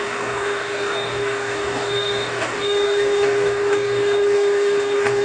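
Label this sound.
vacuum cleaner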